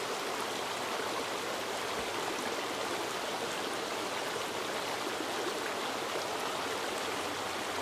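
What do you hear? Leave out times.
Small woodland creek running steadily over rocks and fallen branches.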